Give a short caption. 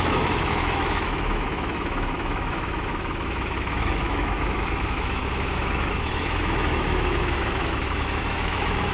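Diesel tractor engines running steadily close by.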